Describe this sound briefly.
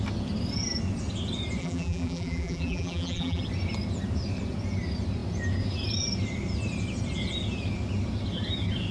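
Dawn chorus: many birds chirping and trilling at once, a dense, continuous mix of high calls over a steady low background rumble.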